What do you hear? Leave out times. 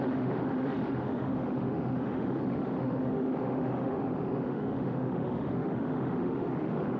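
Military helicopters hovering close by: a steady, continuous rotor and engine noise with a constant low hum.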